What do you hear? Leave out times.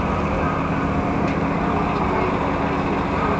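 A steady engine hum, like a vehicle idling, with faint distant voices behind it.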